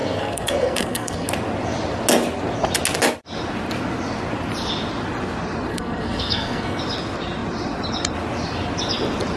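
Sharp clicks and knocks from a plastic instant-noodle cup being handled, the two loudest about two and three seconds in. After that only steady background hiss with faint bird chirps.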